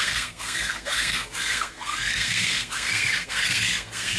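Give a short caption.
Three sharp knocks as cardboard card boxes are set down and shifted on a table.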